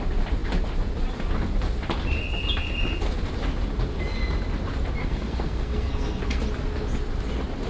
Hsinchu Station, Hsinchu City - Walking in the station
From the station platform, Through the underground road, Walk to the station exit